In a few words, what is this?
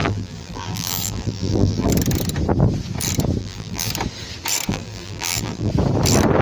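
ratchet wrench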